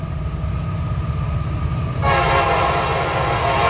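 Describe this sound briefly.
CSX diesel locomotive pair's multi-chime air horn sounding a series of blasts, one short among several long ones, over the growing rumble of the approaching engines.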